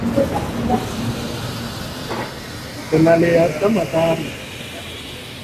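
A steady hiss that lasts several seconds and fades near the end, with a voice breaking in briefly around the middle.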